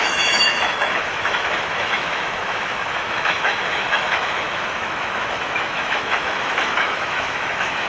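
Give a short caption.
Freight train cars rolling past: steady rumble of steel wheels on rail with clacking over the rail joints.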